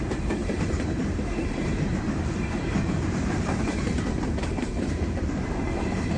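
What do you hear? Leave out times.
Loaded-train freight cars of a Norfolk Southern coal train rolling steadily past, steel wheels on the rails with a continuous rumble and clickety-clack over the rail joints.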